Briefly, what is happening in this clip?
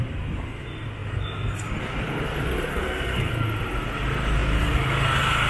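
A motor scooter passing close alongside.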